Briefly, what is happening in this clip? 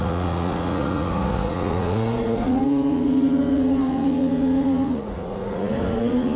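Snowmobile engine running under the rider, its pitch rising and falling again and again with the throttle.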